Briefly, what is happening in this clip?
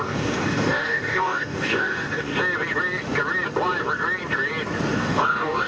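Cab of a moving vehicle at highway speed.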